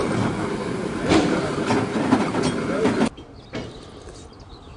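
Steam hissing out around the cylinders and wheels of the standing steam locomotive 25-026, with voices alongside. About three seconds in it cuts off suddenly to a faint quiet background.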